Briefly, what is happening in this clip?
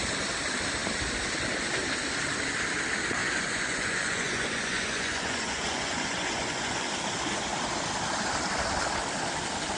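Steady rush of muddy storm runoff gushing out of drain pipes in a stone retaining wall and pouring onto the ground below. Its tone shifts a few times.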